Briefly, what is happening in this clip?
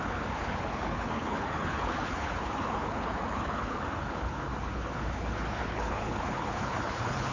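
Road traffic: a steady wash of car and tyre noise, swelling and fading several times as vehicles pass.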